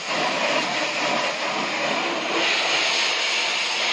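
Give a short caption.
High-pressure washer jet spraying against a car's underbody and wheel: a loud, steady hiss.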